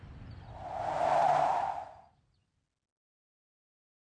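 A single whoosh swelling up and fading away over about a second and a half, after which the sound cuts to silence.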